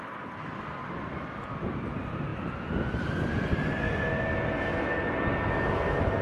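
Airbus A319's IAE V2500 jet engines spooling up for the takeoff roll: a whine rises in pitch from about one and a half seconds in and then holds steady and high over a jet rumble that grows louder.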